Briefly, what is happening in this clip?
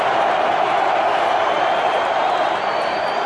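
Loud, steady roar of a large football stadium crowd cheering.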